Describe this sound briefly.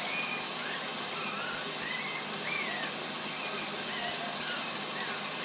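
Ground turkey patty sizzling steadily in a hot nonstick skillet. Faint, short high whimpers from puppies are heard several times over the sizzle.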